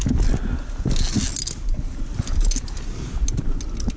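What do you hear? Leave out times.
Metal via ferrata carabiners clinking and scraping on the steel safety cable in short jingling bursts, several times, over a constant low rumble on a body-worn action camera's microphone.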